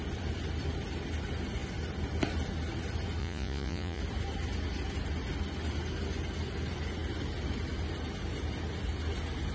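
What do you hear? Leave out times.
Steady low rumble, engine-like background noise, with three sharp clacks.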